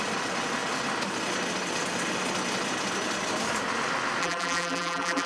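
Diesel engine of a MAN truck-mounted crane running steadily while the crane lifts an overturned car.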